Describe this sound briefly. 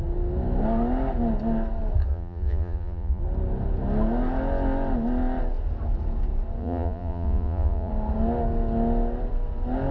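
Porsche 996 Carrera 2's flat-six engine heard from inside the cabin at track pace, revving up and dropping back repeatedly as the driver accelerates, shifts and brakes.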